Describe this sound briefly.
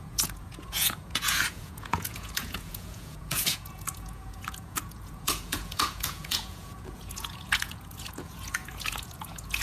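Slime being pressed and stretched by hand.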